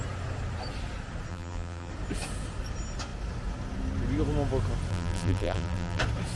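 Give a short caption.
Road traffic passing close, classic cars and vans among it, with engines running steadily at low speed.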